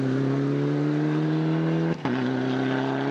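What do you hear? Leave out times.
Rally cars racing past at full throttle one after another, their engines revving high and shifting up through the gears with sharp drops in pitch at each change.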